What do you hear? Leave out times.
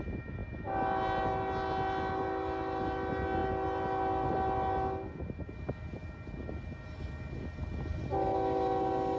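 Union Pacific ES44AC diesel locomotive sounding its multi-chime air horn in the grade-crossing pattern: two long blasts, a short one.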